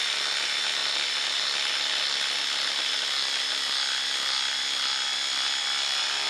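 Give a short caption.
Ryobi cordless impact driver hammering steadily without a break while driving a long lag screw through a socket adapter into a wooden log round.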